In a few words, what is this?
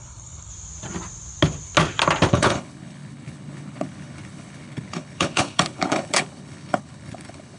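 knife on wood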